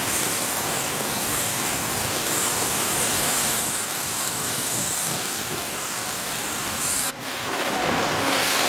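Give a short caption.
Steady din of a machine-shop floor with many machines running.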